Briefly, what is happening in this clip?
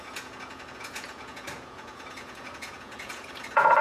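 Sauce simmering around a pot roast in a roasting pan, with faint irregular popping and ticking.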